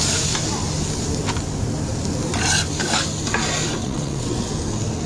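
Food sizzling in a pan as a utensil stirs it, with a few short scrapes and knocks bunched near the middle, over a steady low kitchen hum.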